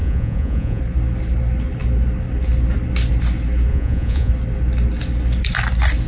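Rummaging through a collection of dog hair bows: small clicks, crackles and rustles of handling, with a short squeak about six seconds in, over a low steady hum.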